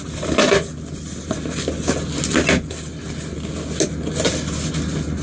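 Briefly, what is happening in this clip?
A stapled cardboard box being pried open by hand: a run of sharp pops and snaps as the flaps are pulled free of the staples, with cardboard scraping and crinkling in between.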